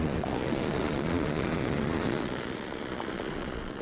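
Surf breaking on a shingle beach, with wind buffeting the microphone. The rush of a wave swells about half a second in, then eases off.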